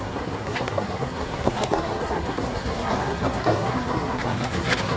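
Toyota 4Runner's 4.0-litre V6 running low and steady as the SUV crawls slowly up a rocky trail, its tyres crunching over loose rock. A few sharp clicks of stones snap and pop under the wheels.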